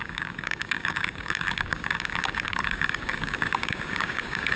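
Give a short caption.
Rain and spray pattering on a boat-mounted camera's waterproof housing.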